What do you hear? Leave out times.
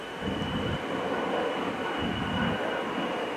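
Jet engines of an eight-engine B-52 bomber passing overhead: a steady rumble with a thin whine on top that slowly sinks in pitch.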